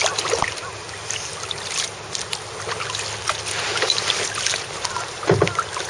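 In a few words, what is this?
kayak paddle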